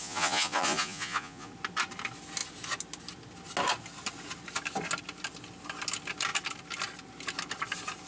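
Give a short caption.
Small plastic and metal parts being handled and fitted together: irregular clicks, taps and rattles as a mini tripod stand, its ball head and an LED light panel are assembled.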